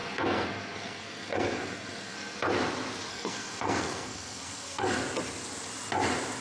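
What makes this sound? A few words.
pickaxe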